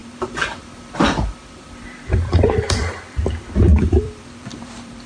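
Handling noise: a few soft knocks and rustles as a handheld camera is moved over the desk and the boxed laptop is handled, the loudest about three and a half seconds in, over a faint steady hum.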